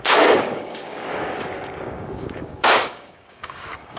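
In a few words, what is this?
rifle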